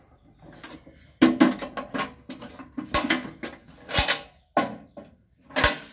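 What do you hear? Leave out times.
Metal tool box and hand tools being handled: irregular clusters of clanks and clinks as tools knock against each other and the box, with short pauses between.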